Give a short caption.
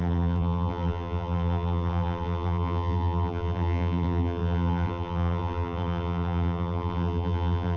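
Many motorcycle engines running in a slow-moving mass ride.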